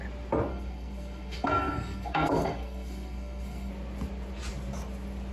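Wooden rolling pin knocking and rolling against a wooden counter: three short bursts of wooden clatter in the first three seconds, the loudest about one and a half seconds in.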